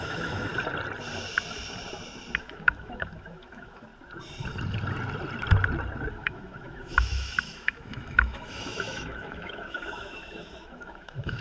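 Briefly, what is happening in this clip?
Scuba regulator breathing underwater.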